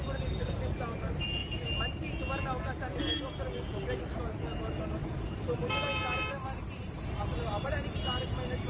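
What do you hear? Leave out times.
A man's voice speaking over a steady street-traffic rumble.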